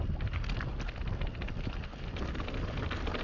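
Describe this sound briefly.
Mountain bike descending rocky singletrack: tyres crunching over gravel and stones, the bike rattling with many sharp knocks, and wind on the microphone.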